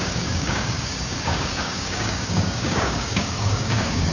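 Factory manufacturing ambience: a steady hiss with faint, irregular knocks of machinery now and then.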